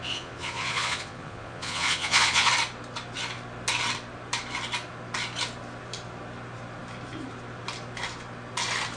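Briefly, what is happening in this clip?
Hard plastic Beyblade string launcher parts being handled, giving irregular clicks and clatters.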